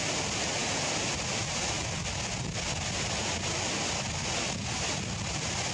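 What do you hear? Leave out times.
Overflow from a full reservoir pouring down a concrete dam spillway and churning into white water: a loud, steady rush.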